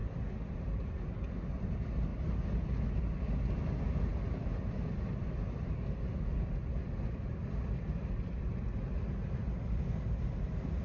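Steady low rumble of road and engine noise inside a moving car's cabin on a highway.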